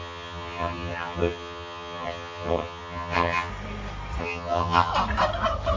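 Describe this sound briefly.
A male turkey gobbling in short bursts.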